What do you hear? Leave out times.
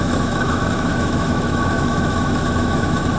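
A steady low hum with faint hiss and a few faint steady tones; there is no distinct event.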